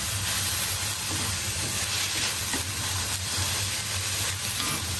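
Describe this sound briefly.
Bean sprouts sizzling in a hot pan as they are stir-fried in oyster sauce, a spatula stirring through them.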